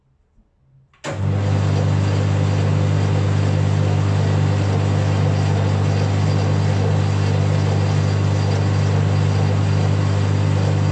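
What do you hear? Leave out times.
Boxford AUD metal lathe running under power, its electric motor, drive and gear train giving a steady hum and whir with the power feed engaged.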